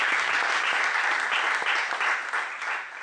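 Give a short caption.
An audience applauding.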